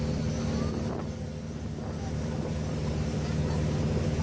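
Engine of a motorized outrigger ferry boat running steadily under way, a low even drone with water and wind noise over it.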